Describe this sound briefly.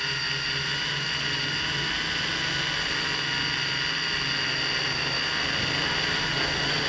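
An FPV drone's electric motors and propellers whining steadily, picked up by its onboard camera. The pitch wavers slightly with throttle, over a low rumble.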